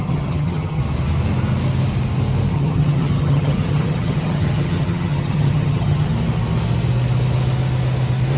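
1972 Dodge Demon's 408 cubic-inch stroker V8 idling steadily.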